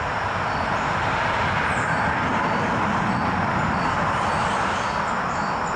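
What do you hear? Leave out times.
Insects chirping in an even, repeating pulse.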